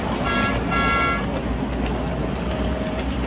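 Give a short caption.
Miniature passenger train running along its track with a steady rumble.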